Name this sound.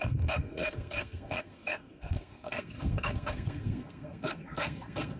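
clicks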